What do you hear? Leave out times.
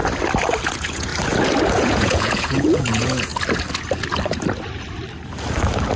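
Stream water splashing and sloshing as a hooked brown trout is landed by hand, with many short sharp clicks and rustles of handling.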